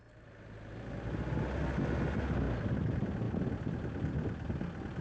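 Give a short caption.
Car engine.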